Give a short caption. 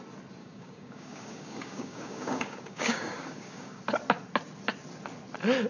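Styrofoam packing peanuts rustling, crackling and squeaking as a puppy burrows through them in a cardboard box.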